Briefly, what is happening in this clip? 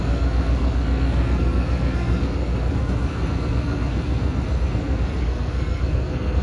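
Diesel-electric locomotive's engine running with a steady, loud low rumble as it moves slowly, hauling passenger coaches.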